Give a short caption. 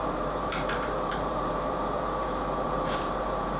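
Scattered small clicks and taps of plastic and metal bidet fittings being handled and fitted together by hand.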